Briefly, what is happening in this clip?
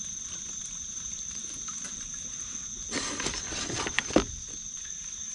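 Steady high-pitched insect chorus. A few short clusters of knocks and rattles in a kayak come and go.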